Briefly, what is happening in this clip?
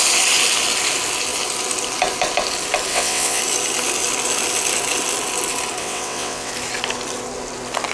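Floured cube steaks frying in butter and oil, a steady sizzle that slowly fades as the steaks are lifted out of the pan.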